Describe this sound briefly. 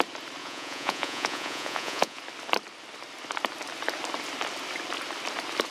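Steady rain falling, an even patter with many close drops landing as sharp ticks.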